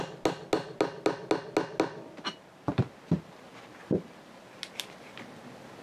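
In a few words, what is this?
hammer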